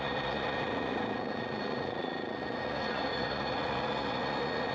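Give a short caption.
Helicopter cabin noise heard from inside in flight: the steady rush and flutter of the rotor and engine, with a steady high whine over it.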